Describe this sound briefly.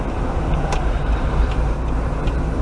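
Steady rumble of engine and tyre noise heard from inside a car cruising at about 60 km/h, as picked up by its dashcam microphone.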